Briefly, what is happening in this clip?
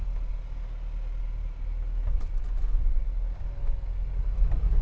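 Jeep Wrangler Rubicon engine running at low revs as the short-wheelbase 4x4 crawls up a steep rock step.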